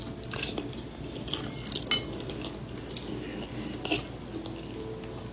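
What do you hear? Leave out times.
Close-miked eating: a plastic spoon clicking and scraping on a plate, soft chewing, and the handling of fried chicken. Scattered sharp clicks.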